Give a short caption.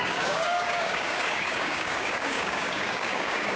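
Studio audience applauding, starting abruptly and keeping up at a steady level.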